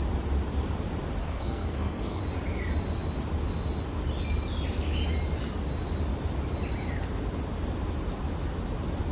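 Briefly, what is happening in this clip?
Cicada singing: a steady, high, rapidly pulsing buzz that carries on without a break. Faint bird chirps come in now and then beneath it.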